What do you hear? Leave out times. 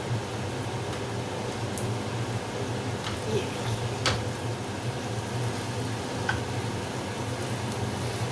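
Vegetable cutlet bites shallow-frying in a little oil in a nonstick pan, a faint sizzle over a steady low hum. There are a few light taps as another piece is set in and a spatula touches the pan.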